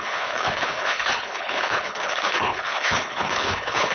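Inflated latex twisting balloons squeaking and rubbing against each other as the spiralled pair is bent and squeezed into a candy-cane hook: a string of short, sharp squeaks and rubs at uneven intervals, roughly one every half second to second.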